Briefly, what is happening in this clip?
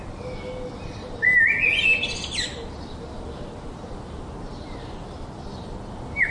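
Songbird calls.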